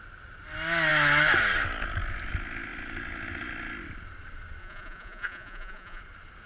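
Chainsaw revving hard about half a second in, its pitch wavering and then dropping, then running steadier for a couple of seconds before it stops.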